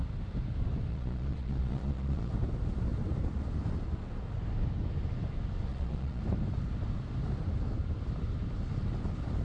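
Mazda CX-9 driving across soft desert sand, heard as a steady low rumble in which wind buffeting the microphone is mixed with the car's running noise.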